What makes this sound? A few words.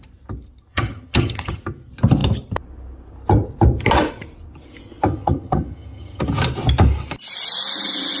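hand tool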